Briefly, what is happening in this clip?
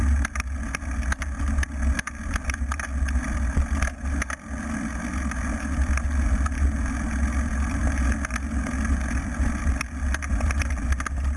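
Wind buffeting the microphone of a camera on a moving mountain bike, a steady low rumble, with frequent knocks and rattles as the bike's tyres run over a bumpy dirt trail.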